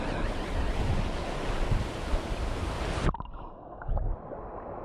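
Steady rush of a waterfall's falling water. A little over three seconds in, it cuts off abruptly with a click, leaving a duller, quieter sound.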